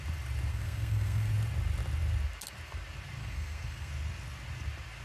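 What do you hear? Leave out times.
Crayon rubbing on paper over a tabletop: an uneven low rumble.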